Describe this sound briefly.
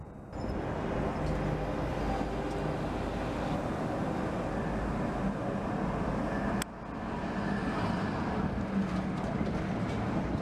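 Translohr rubber-tyred tram running past amid road traffic.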